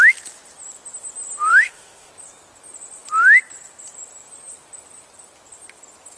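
Three short whistles, each sliding quickly upward, about a second and a half apart.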